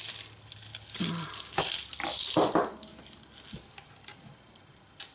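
Loose beads rattling and clinking against the inside of a glass jar as it is tipped and shaken. The clatter is loudest about one and a half to two and a half seconds in, then dies down to a few scattered clicks.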